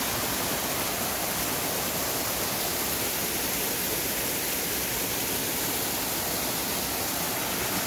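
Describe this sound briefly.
Mountain stream spilling over rocks in small waterfalls into pools: a steady, unbroken rush of water.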